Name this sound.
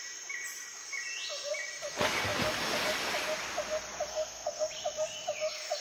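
birds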